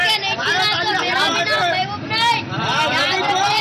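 A boy's raised voice speaking rapidly, with other voices babbling behind it, in a low-quality recording.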